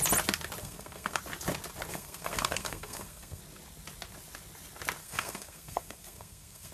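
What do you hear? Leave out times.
Scratching, rustling and scattered clicks and taps of a cat climbing a hanging fabric shoe organizer packed with shoes.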